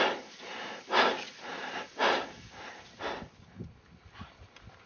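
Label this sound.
breathing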